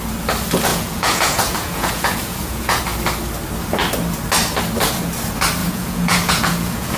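Chalk writing on a chalkboard: an irregular run of short taps and scrapes as characters are stroked out, over a low steady hum.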